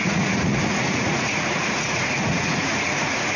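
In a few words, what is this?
rain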